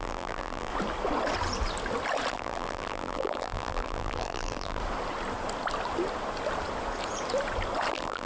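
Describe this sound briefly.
Shallow river running, with scattered splashes as golden retrievers wade through the water.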